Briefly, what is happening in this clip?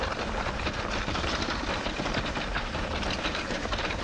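Mountain bike riding along a dirt trail.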